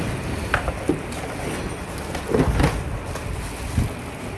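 Cardboard boxes and plastic-wrapped toy parts being handled: scattered knocks, scrapes and rustling. The loudest is a cluster of knocks a little under three seconds in.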